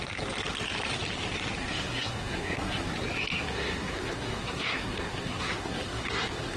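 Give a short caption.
Close-miked biting and chewing of a crisp-edged hotteok, a Korean sweet filled pancake.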